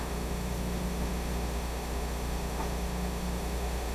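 Steady electrical mains hum in the recording, with one brief vocal sound right at the start.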